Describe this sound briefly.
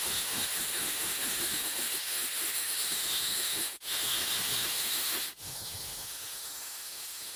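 Compressed-air spray gun spraying a wooden boat hull.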